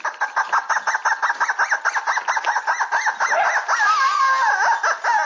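Vibrant Life Playful Buddy rubber chicken squeak toy squeezed over and over, giving loud squawking squeaks about five a second, then a few longer wavering squawks near the end.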